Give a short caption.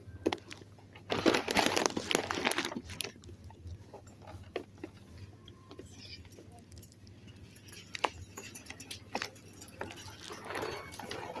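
Foil coffee bag crinkling as a hand squeezes and turns it, in several bursts of crackling with quieter gaps and small clicks between.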